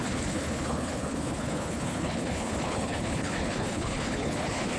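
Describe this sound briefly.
Ocean surf breaking and washing up onto a sandy beach: a steady rushing wash that swells a little as waves come in.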